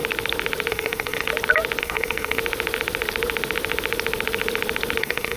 Utena, Lithuania, underwater machanica
hydrophone recording in the swamp. have no idea about the source of the sound. and even there you can hear the sound of traffic:)